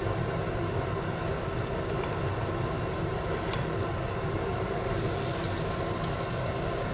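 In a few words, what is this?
frying oil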